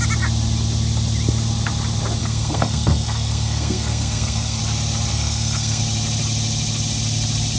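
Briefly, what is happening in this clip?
Steady outdoor background of a low, even hum and a high, even hiss.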